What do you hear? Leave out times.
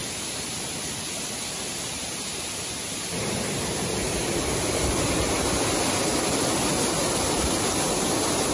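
Steady rush of a mountain stream running over rocks.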